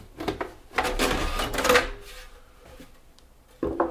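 Top cover of a QNAP H686 NAS case being unlatched and slid off: a couple of clicks, then about a second of scraping and rattling, and a last click near the end.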